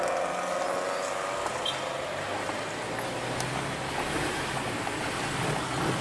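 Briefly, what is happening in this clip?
A car running at low speed, with engine and road noise heard from inside the cabin.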